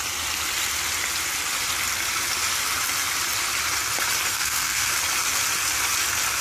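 Chicken and other meat sizzling in griddle pans on a camp stove: a steady frying hiss, with one small tick about four seconds in.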